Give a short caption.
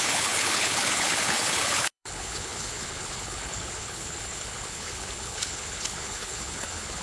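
Steady rush of running water from a stream.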